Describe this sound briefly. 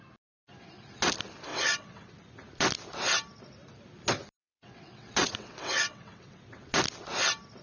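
A small metal shovel scooping sand and tipping it into a toy truck's bed.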